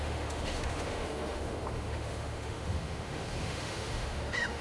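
Seagulls crying in short calls, one at the start and a quick run of three or four near the end, over a steady low rumble of wind and sea.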